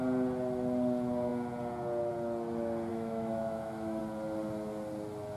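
GCS Model 5 eight-port outdoor warning siren sounding a chord of several tones that slides slowly down in pitch as the siren winds down.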